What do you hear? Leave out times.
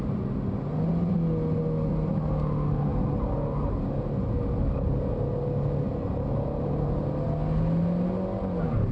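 Alfa Romeo 4C's turbocharged 1750 cc direct-injection four-cylinder engine being driven hard on track. Its pitch climbs under acceleration and drops sharply at several gear changes.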